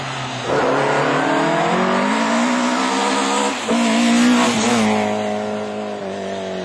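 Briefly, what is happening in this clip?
Rally car engine revving hard as the car accelerates past.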